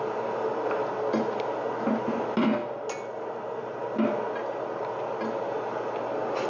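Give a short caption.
Stainless steel colander and pot clinking and knocking in a kitchen sink.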